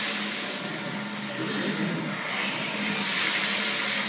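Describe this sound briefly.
A steady rushing storm noise of wind and waves from a film soundtrack, with faint voices in it.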